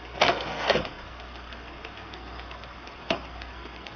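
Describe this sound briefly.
Hand-cranked automaton's wooden gears, cams and levers turning.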